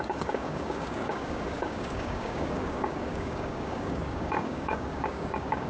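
Knife cutting onion and tomato against a wooden cutting board: scattered sharp taps, then a quick run of about five slicing taps near the end as the tomato is sliced, over a steady low hiss.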